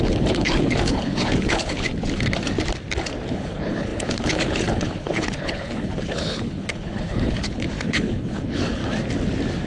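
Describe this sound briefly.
Mountain bike tyres rolling fast over dry leaf litter and dirt on a downhill trail, mixed with wind rushing over the camera microphone and occasional sharp clicks.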